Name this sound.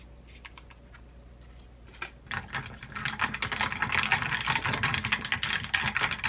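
ice in glass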